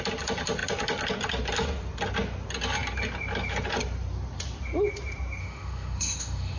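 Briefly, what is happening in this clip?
Wrench working the nut on a car's front sway bar link.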